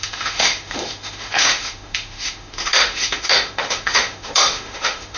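Large flat-bladed screwdriver scraping and gouging caked, dried chain grease and dirt from around a motorcycle's front drive sprocket. It comes as a run of short, irregular metal scrapes, about one or two a second.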